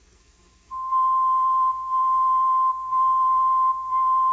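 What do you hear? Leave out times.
Countdown beep tone on a videotape program leader.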